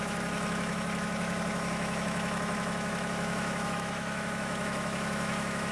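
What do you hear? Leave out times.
Mahindra 2015 HST compact diesel tractor's engine running steadily at low speed as the tractor is driven.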